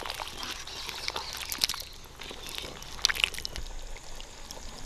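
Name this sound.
boiling curry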